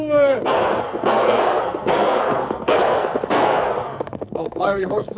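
A long cry falling in pitch, then a volley of about five gunshots, each ringing on as a burst of noise until the next, in a narrow-band old radio recording. A man's voice begins speaking near the end.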